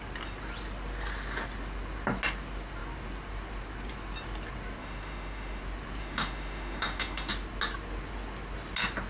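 Metal spoon and ceramic plate clinking against each other. There are two sharp clinks about two seconds in, then a quick run of about six around eight seconds, and the loudest clink near the end.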